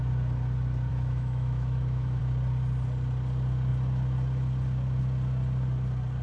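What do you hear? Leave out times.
Arctic Cat's engine running steadily as the machine drives along, a constant low drone heard from the driver's seat.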